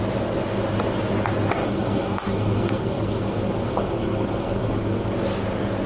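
Steady low hum of a running electric appliance motor, with a few faint light clicks between about one and two and a half seconds in.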